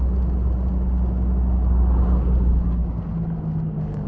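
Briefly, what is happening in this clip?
1953 MG TD Mark II's four-cylinder engine pulling the car along the road, heard from the open cockpit together with exhaust and road noise.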